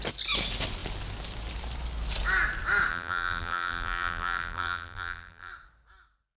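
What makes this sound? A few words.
bird call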